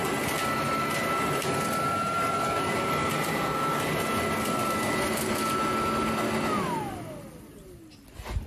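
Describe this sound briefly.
Parkside PLS 2600 B2 electric leaf blower-vacuum running steadily with a high fan whine.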